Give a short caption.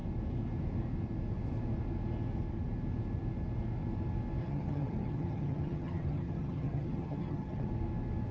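Cabin noise of a Boeing 777-300ER in flight, next to its General Electric GE90 turbofan: a loud, even rush from the engine with a steady high whine running through it.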